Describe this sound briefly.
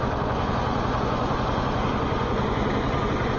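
Tractor engine running at a steady speed, an even low beat throughout.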